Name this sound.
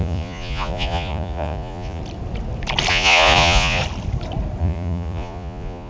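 water splash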